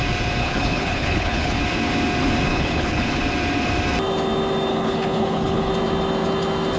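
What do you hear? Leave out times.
Farm tractor running steadily at working speed, a loud rumbling drone with several steady whines on top.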